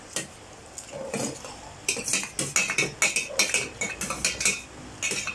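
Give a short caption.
Spoons and forks clinking and scraping on metal plates as several people eat, in many short irregular clicks.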